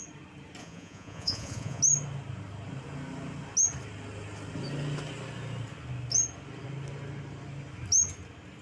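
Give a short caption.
Caged yellow-bellied warbler (cikrak bambu) calling.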